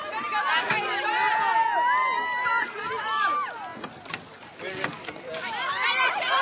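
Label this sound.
child voice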